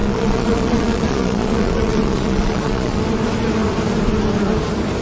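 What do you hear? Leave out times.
A crowd of honey bees buzzing at a hive entrance as they fly in and out: a steady, dense hum that wavers slightly.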